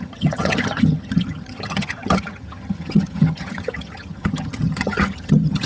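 A hand digging and groping in a water-filled mud hole: irregular wet squelches and small splashes of muddy water, with a few duller thuds.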